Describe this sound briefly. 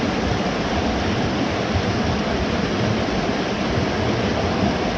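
Mountain stream rushing over rocks in a small cascade: a steady, unbroken rush of water.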